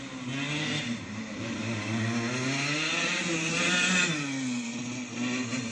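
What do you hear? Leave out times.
Go-kart engine buzzing as the kart runs a cone slalom.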